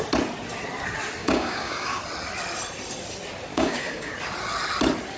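A large fish knife chopping through a bony piece of yellowfin tuna onto a wooden chopping block: five sharp chops at irregular intervals.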